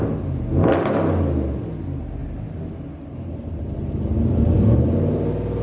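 Straight-piped 5.7-litre Hemi V8 of a Ram 1500, its muffler and resonators deleted, being revved during a cold start: two quick blips in the first second, falling back to idle, then the revs building again about four seconds in.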